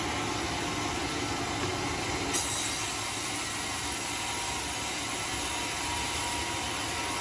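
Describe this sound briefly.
Homemade sawmill running steadily.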